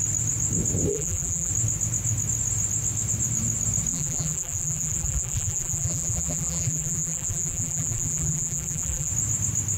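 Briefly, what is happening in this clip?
Crickets chirping in a faint, steady, high-pitched trill, with a low hum underneath.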